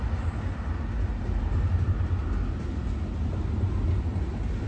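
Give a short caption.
Loaded freight train of covered hopper cars rolling across a steel girder bridge: a steady low rumble of wheels on rail, with a few louder clanks.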